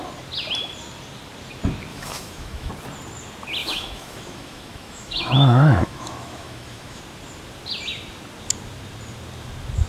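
A bird calling over and over, a short high call with a falling hook every two seconds or so, over quiet lakeside ambience. A rustle at the start and a short low hum-like vocal sound about five and a half seconds in, the loudest moment.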